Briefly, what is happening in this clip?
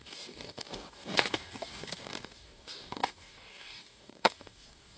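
A hatchet chopping and splitting firewood into kindling.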